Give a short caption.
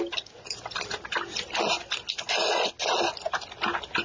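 Close-miked wet eating of wide, saucy flat noodles: sticky chewing with many small mouth clicks, broken by several louder slurps.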